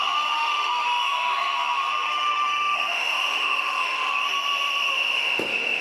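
Crowd cheering, with many children screaming in one long, high-pitched scream.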